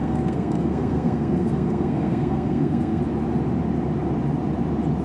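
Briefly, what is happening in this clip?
Steady, loud cabin noise of an airliner in flight, a deep even rumble.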